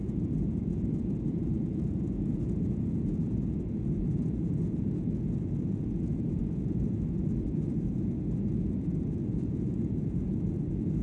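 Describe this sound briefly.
Steady, deep cabin noise inside a Boeing 737-800 in its climb: its CFM56-7B turbofans at climb power and the airflow over the fuselage, unchanging throughout.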